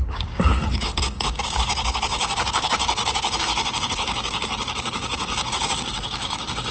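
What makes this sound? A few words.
scraping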